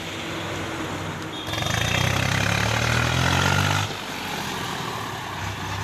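Tractor diesel engine running. About one and a half seconds in it revs harder, its pitch climbing, then it drops back abruptly just past the middle and runs on steadily.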